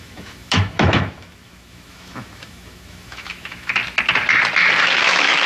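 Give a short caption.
A door shutting.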